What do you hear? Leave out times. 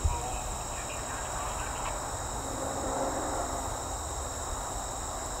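Steady high-pitched chorus of late-summer insects, unbroken throughout, over a low rumble with a few soft bumps.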